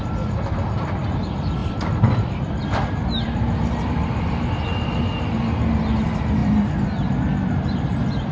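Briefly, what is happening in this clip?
Low, steady rumble of a distant CNG Peterbilt garbage truck running as it works down the street.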